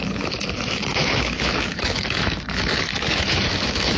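Plastic packaging crinkling as a fidget toy is handled and opened: a dense, uneven run of small crackles.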